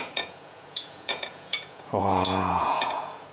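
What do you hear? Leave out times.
A metal spoon clinking and scraping against a glass mixing bowl as dressed prawn salad is scooped out onto a ceramic plate: a string of separate sharp clinks.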